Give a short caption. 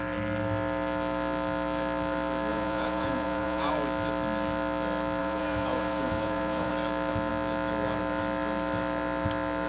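Steady electrical mains hum from the sound system, a stack of unchanging tones, with faint chatter of people greeting one another far in the background.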